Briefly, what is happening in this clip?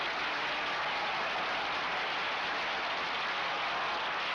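A large audience applauding, a dense, steady sound of many hands clapping.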